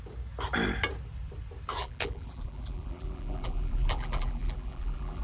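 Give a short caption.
Metal spoon scraping and clinking against an aluminium kadai as poha is stirred, in a string of sharp clicks.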